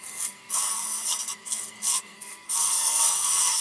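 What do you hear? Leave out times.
Turning tool cutting into spinning hazel wood on a lathe.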